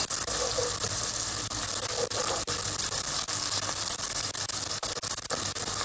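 Chopped green peppers and red paste sizzling and crackling in hot olive oil and butter, stirred with a plastic spoon as they fry until fragrant.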